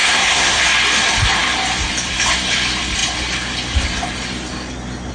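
Film soundtrack: the rushing spray of a large water splash dying away over several seconds, with a few dull low thuds. Crickets chirp faintly near the end.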